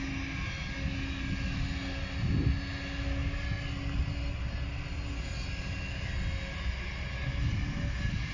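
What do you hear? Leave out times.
Kobelco SK200 hydraulic excavator's diesel engine running steadily under load, with a steady hydraulic hum as it digs and swings; it works smoothly.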